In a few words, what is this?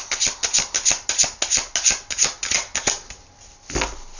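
shuffling cards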